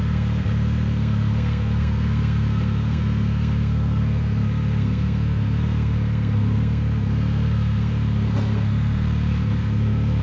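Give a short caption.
Triumph Speed Triple 1200 RS's inline three-cylinder engine idling steadily through a newly fitted SC Project CRT twin-outlet muffler, heard close to the outlets. It reads 91–93 decibels at idle.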